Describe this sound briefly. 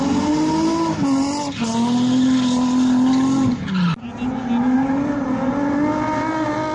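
Drift cars' engines held at high revs, pitch swinging up and down repeatedly as the drivers work the throttle through the slide, over a steady haze of tyre squeal.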